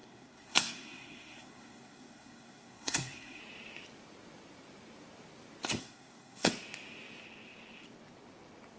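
Disposable lighter struck four times, each strike a sharp click, with the gas flame hissing for about a second after three of them.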